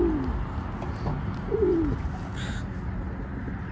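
Feral pigeons cooing: three soft, falling coos about two seconds apart.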